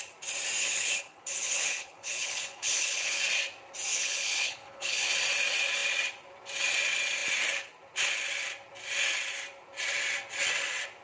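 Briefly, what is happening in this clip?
Wood lathe turning a large wooden stool blank.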